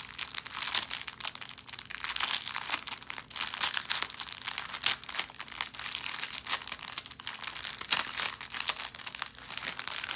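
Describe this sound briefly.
Clear plastic packaging of bagged diamond-painting drills crinkling as it is handled: a continuous dense crackle of small crisp clicks.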